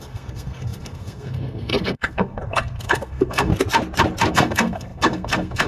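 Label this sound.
ratchet wrench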